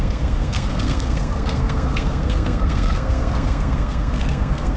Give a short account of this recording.
place revisited, ambience on a rather warm autumn Saturday around noon, cement factory at work, boats passing, waves. (SD702, DPA4060)